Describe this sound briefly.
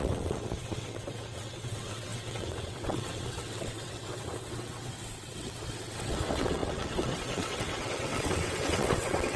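Diesel dump truck approaching along a dirt road.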